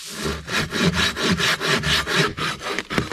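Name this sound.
hand saw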